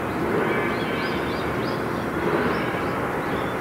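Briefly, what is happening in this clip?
Steady low outdoor rumble across a harbour, with small birds chirping in short scattered runs throughout.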